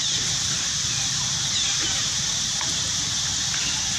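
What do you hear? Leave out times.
Forest ambience: a steady high hiss over a low rumble.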